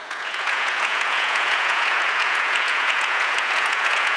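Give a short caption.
Audience applauding.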